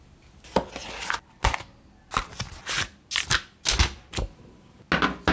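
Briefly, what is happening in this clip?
Close-up packaging sounds: a snap-off utility knife slitting the plastic wrap on a phone box.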